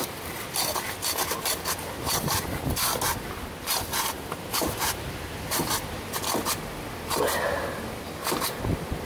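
A spin-on oil filter being turned by hand and snugged onto its engine mount: irregular small clicks, rubs and scrapes of fingers and the metal can against the fittings.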